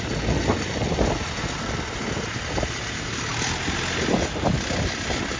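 Swaraj 744 XT tractor's diesel engine running while its trolley is tipped, with wind buffeting the microphone.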